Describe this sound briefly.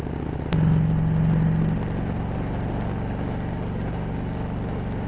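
Harley-Davidson Road Glide's V-twin engine running steadily on the move, heard from the rider's seat.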